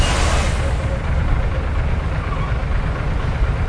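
Heavy diesel engine running steadily with a low rumble, with a short burst of hiss in the first second.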